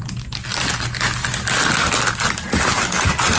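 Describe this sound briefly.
Plastic courier mailer bag crinkling and rustling as it is handled and cut open with scissors.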